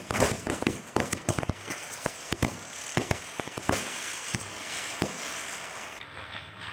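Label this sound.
firecrackers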